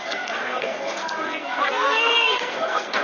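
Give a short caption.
High-pitched voices shouting and calling out, several overlapping.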